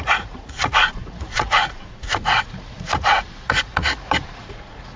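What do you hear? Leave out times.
Irregular knocks, clicks and clinks of hard gear being handled, a few with a short metallic ring, over rubbing and scraping.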